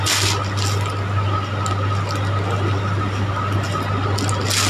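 Steady low electrical hum with two brief scuffing handling noises, the louder one just after the start and a softer one near the end.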